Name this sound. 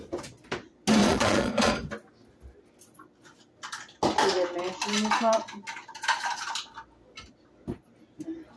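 kitchen utensils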